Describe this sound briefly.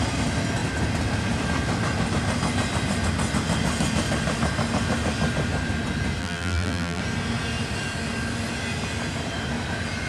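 Double-stack intermodal freight train's well cars rolling past, a steady run of wheel-and-rail noise with clickety-clack as the wheels cross rail joints.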